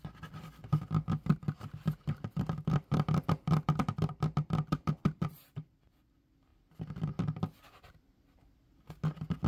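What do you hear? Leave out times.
Rapid fingertip tapping on a wooden tabletop with both hands: a dense, continuous patter of quick knocks with a low woody resonance.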